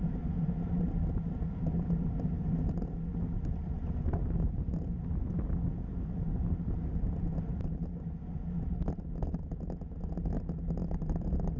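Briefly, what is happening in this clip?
Steady road rumble and wind noise from a road bike riding at speed, picked up by a bike-mounted camera, with a low hum throughout.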